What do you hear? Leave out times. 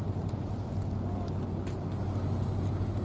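Steady low mechanical hum of a running motor, even and unchanging, with a few faint sharp clicks.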